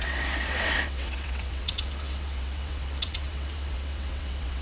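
Two quick pairs of clicks from working a computer, a little over a second apart, against faint room tone.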